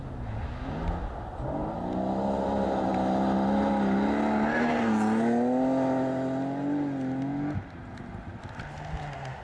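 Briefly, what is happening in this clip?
Rally car engine revving hard on a gravel stage, its pitch climbing through each gear and dropping back at every shift.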